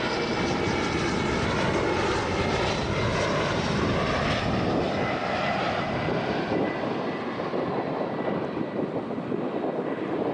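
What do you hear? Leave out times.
Embraer ERJ-140 regional jet's twin rear-mounted Rolls-Royce AE 3007 turbofans on a landing approach with gear down.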